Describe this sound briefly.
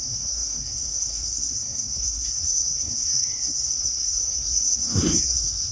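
Steady high-pitched insect chorus over low wind rumble.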